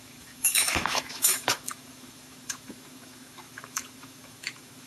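A person chewing a forkful of ginger beet sauerkraut: a quick cluster of crunches in the first two seconds, then faint scattered clicks of slower chewing.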